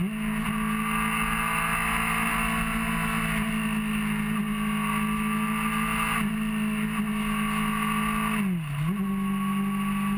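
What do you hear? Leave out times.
Suzuki GSR600's inline-four engine running steadily at cruising revs, heard from the bike itself over a rush of wind and road noise.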